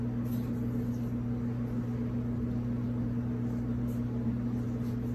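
Steady low hum at an even pitch, with a few faint soft ticks and rustles from handling.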